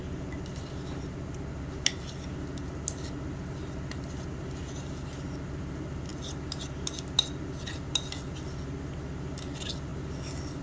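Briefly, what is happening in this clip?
A plastic spoon scraping and clicking against a bowl as soft whipped soap is scooped out and pressed into a silicone mold: a few scattered light clicks.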